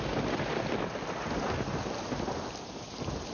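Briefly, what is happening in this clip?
Steady rain hissing down.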